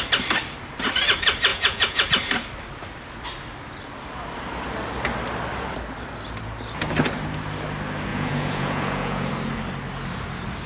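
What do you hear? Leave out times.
A scooter engine being cranked over again and again in rapid, pulsing bursts, with a low engine note coming and going between tries: it will not keep running, a hard-starting scooter.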